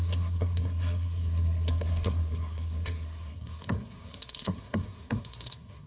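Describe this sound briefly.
Socket ratchet on an extension clicking as it works the crank position sensor's bolt, with scattered sharp knocks of the tool on metal.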